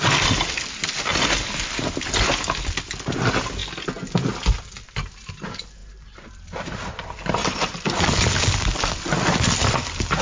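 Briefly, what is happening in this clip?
Irregular cracks, snaps and clattering knocks, many in quick succession.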